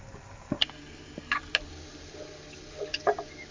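Thick ground green-pea paste poured from a steel mixer jar into a pan of fried masala: a few scattered soft wet plops and light ticks.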